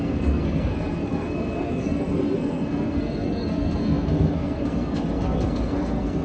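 New York subway R160A car rumbling as the train slows to a stop at a station platform, heard from inside the car. A brief faint high wheel squeal comes a little past halfway, and a few sharp clicks follow near the end.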